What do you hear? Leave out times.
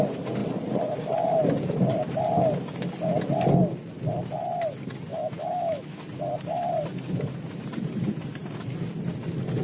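Spotted dove (tekukur) cooing.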